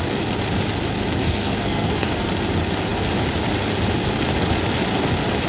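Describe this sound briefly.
Heavy rain beating on a car's roof and windscreen, heard from inside the moving car, with the engine and tyres running under it. It makes a steady, even noise.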